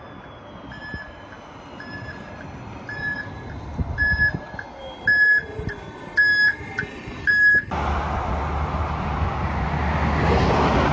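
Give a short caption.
Battery-electric city bus approaching and passing.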